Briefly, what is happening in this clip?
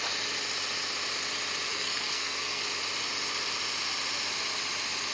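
Engine of a PQRS track-relaying machine running steadily as it lifts a row of concrete sleepers: a constant low hum under an even hiss.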